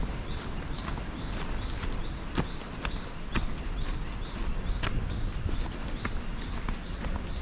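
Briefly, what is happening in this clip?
Steady high-pitched drone of jungle insects.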